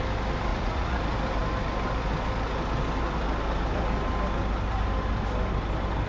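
Steady street noise dominated by a continuous low rumble from a road vehicle's engine running nearby.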